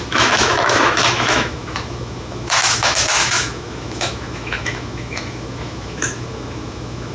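A cat scampering after a treat on a hard floor: quick pattering clicks of paws and claws, a louder cluster of sharp clicks about two and a half seconds in, then a few faint ticks.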